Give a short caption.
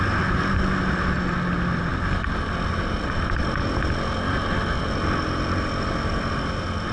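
A 150 cc motorcycle engine under way from the rider's seat, with wind noise on the microphone.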